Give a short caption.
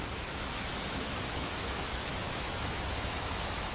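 Steady rain falling in an even wash.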